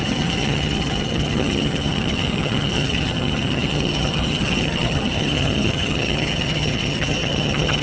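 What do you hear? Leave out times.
Model train running along the layout with the camera riding on it: a steady high whine and rolling rumble, with a few scattered clicks, against indistinct background voices.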